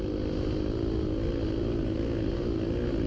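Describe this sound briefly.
Dirt bike engine running under load, its pitch rising and falling again and again with the throttle as the bike is ridden.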